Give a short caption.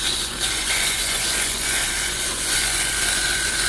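A scroll saw running with a steady motor hum while its reverse-tooth blade cuts a fretwork pattern through a thin wooden panel. The sound drops briefly a few times.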